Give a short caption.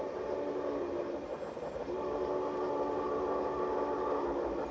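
A large-scale garden-railway train running on its track with a steady noisy rumble.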